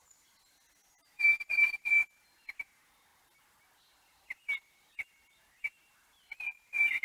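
A bird chirping in short, high calls, a quick cluster of them about a second in, single chirps scattered through the middle, and another cluster near the end.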